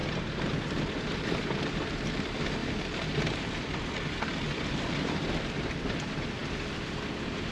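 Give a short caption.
Tyres rolling over a dirt and gravel track, heard from inside the car's cabin, a steady rumbling noise with the engine running low underneath.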